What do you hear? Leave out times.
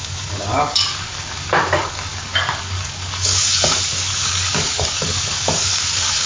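Sliced onions and sambal chilli paste frying in hot oil in a wok.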